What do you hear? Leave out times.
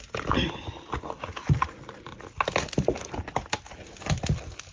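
A silicone tray mold being peeled off a cured resin tray: irregular crackling and tearing as the silicone releases from the hardened resin, with a few louder pops.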